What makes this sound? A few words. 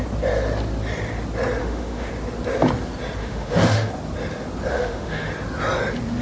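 elliptical trainer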